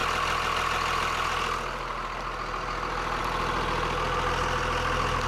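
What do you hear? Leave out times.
1999 Blue Bird school bus engine idling steadily.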